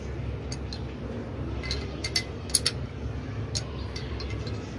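Small metallic clicks and clinks as the 9mm barrel of a Beretta 92FS pistol is worked back into its slide by hand, the sharpest two clicks about halfway through. A steady low hum runs underneath.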